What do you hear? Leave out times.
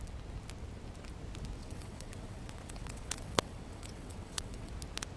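Wood logs burning in a fireplace: scattered sharp crackles and pops over a low, soft rush of flame.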